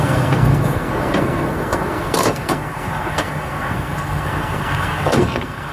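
A small car's engine runs and cuts off about a second in. A car door opens with two sharp clicks, then is slammed shut near the end.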